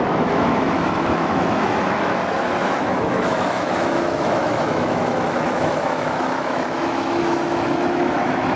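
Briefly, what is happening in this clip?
Street stock race car engines running loud and steady as cars lap the dirt oval track.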